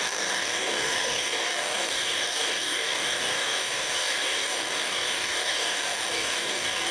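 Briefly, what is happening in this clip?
Angle grinder with a cutoff wheel cutting into a steel suspension mount.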